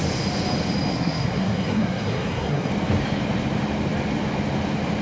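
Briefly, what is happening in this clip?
Inside a NABI 40-SFW transit bus: the Cummins ISL9 diesel engine and ZF Ecolife six-speed automatic drivetrain run with a steady hum.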